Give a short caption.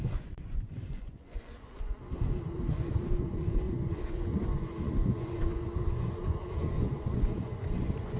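Wind buffeting and rumbling on the microphone.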